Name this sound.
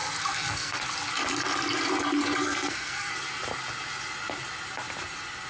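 water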